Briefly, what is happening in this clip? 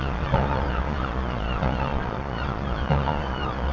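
Birds calling repeatedly, over a steady low rumble of wind on the microphone.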